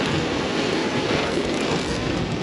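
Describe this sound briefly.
Rough surf breaking and washing against a rock jetty, with wind buffeting the microphone.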